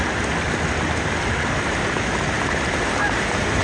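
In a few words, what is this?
geese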